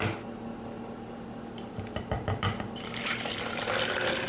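Two sharp plastic clicks as a shaker bottle's lid comes off, then water poured from a pitcher into the plastic shaker bottle, the pour starting about three seconds in.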